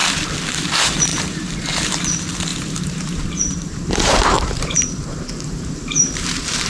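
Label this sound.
bird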